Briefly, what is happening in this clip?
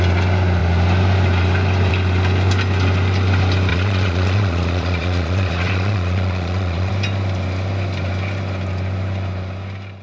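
John Deere tractor's diesel engine running steadily under load as it pulls a disc ridger through dry soil, a deep even hum.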